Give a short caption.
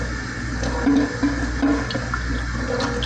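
A few clattering knocks.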